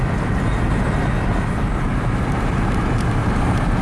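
Steady rumble of road and wind noise from a car moving at speed, heard from inside the cabin.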